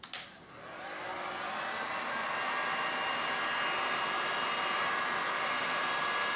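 A click, then an electric heat gun's fan spins up and runs with a steady rushing blow and a faint high whine.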